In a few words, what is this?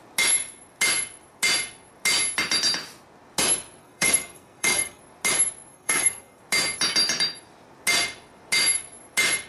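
hammer on anvil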